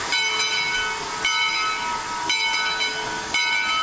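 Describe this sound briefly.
1928 Shay geared steam locomotive No. 10 standing with steam hissing steadily.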